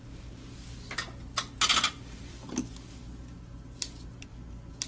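Scattered light clicks and clinks of small tools and mouse parts being handled at the repair bench, the loudest a short clatter about two seconds in, over a steady low hum.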